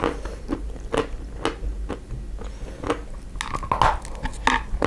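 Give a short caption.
A person biting and chewing pieces of 'ryzhik' edible clay.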